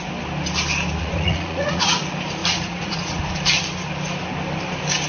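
Puchka (pani puri) crisp hollow shells crunching as contestants bite into them, several short crunches a second or so apart, over a steady low hum.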